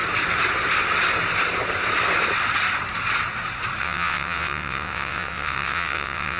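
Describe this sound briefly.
Typhoon wind and driving rain: a loud, steady rushing noise that swells and eases with the gusts.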